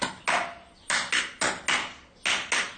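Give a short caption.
Tap shoes striking a portable tap board in a single essence step (step front, flap, step) repeated over and over, heard as quick clusters of about four sharp clicks.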